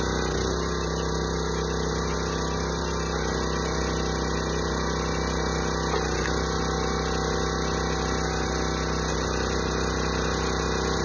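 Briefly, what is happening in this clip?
Small gas engine of a 25-ton hydraulic log splitter running steadily while the ram splits oak rounds. The engine note shifts slightly a few times.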